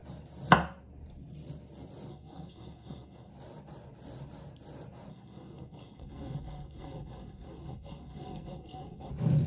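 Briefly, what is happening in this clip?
Kitchen knife slicing thin strips off a block of marinated chicken thighs, each stroke a rasping cut through the meat, with a few sharp knocks of the blade on the wooden cutting board.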